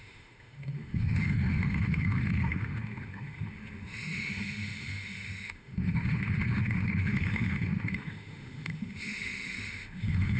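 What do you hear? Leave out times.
A scuba diver breathing through a regulator, heard underwater.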